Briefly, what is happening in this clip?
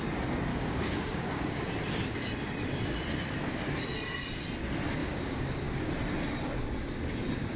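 Double-stack intermodal freight train's well cars rolling past: a steady rumble of steel wheels on rail, with thin high flange squeals coming and going.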